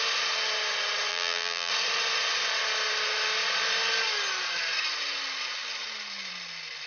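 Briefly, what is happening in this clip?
Valve refacer's spinning stone wheel grinding the face of a pitted exhaust valve: a steady motor whine over a grinding hiss, its pitch wavering slightly as the valve is swept across the stone.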